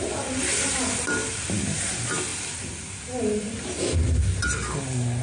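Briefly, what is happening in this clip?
Metal spatula stirring and scraping grated chayote and spices around a wok over a steady frying sizzle, with repeated clicks of the spatula on the pan. The cook remarks that the mixture is scorching ('gosong').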